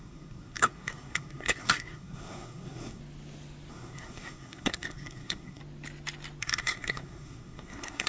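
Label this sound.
toy models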